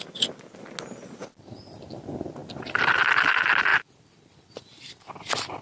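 Wooden pestle crushing chopped tomatoes and spices in a stone mortar, a wet crunching for about a second that stops abruptly. Near the end, a few quick knife strokes slicing a red chili on a wooden board.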